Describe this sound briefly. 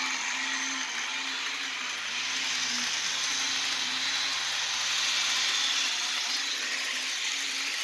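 Model train running around the layout.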